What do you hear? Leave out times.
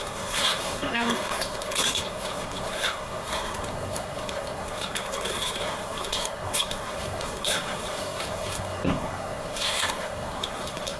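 Irregular light clicks and rustles of plastic drinking straws being pushed onto paper-clip joints and handled as a straw frame is put together.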